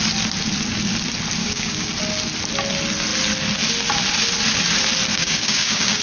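Sliced onion, garlic, black olives and capers sizzling steadily in hot oil in a frying pan, stirred with a wooden spoon partway through.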